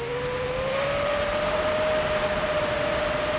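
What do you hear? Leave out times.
Tyro 99 quadcopter's brushless motors and propellers whining in flight over a steady rush of air. The pitch dips, holds level.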